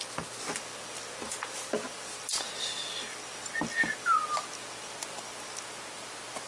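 Shrink-wrapped cardboard box being handled and tipped on a wooden desk: scattered light taps and clicks, one sharper click a couple of seconds in, and a short falling squeak about four seconds in.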